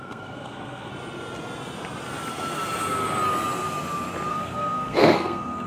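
Radio-controlled model airplane making a low pass overhead: its motor and propeller give a steady high whine that grows louder as the plane comes over, then drops slightly in pitch as it goes by. A brief loud rush of noise comes near the end.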